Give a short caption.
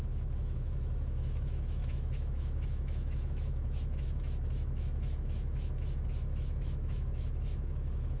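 Caterpillar C-15 (6NZ) diesel idling steadily, a constant low rumble heard from inside the truck's sleeper.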